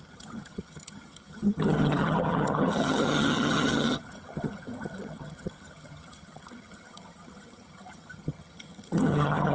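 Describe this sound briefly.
Scuba diver breathing through a regulator underwater.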